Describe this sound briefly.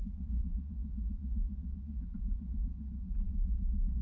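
Small outboard motor running steadily under way, a low, even pulsing hum.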